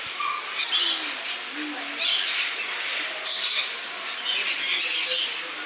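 Rainbow lorikeets calling with short, harsh, rasping screeches, several of them about a second apart.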